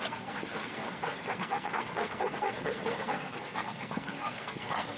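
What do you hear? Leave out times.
Dogs panting hard while they play-wrestle, with short irregular breathy noises and scuffling.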